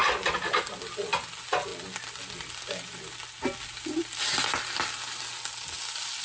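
Metal spatula scraping and clicking against a cast iron skillet as food is scooped out, over a light sizzle of the food still frying in the hot pan. The sharp scrapes and clicks come in a run over the first couple of seconds and again about four to five seconds in.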